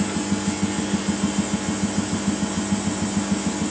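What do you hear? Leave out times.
Samsung WF80 front-loading washing machine running mid-cycle, its drum spinning with a steady motor hum and whine.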